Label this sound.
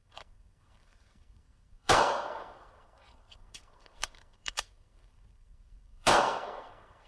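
pistol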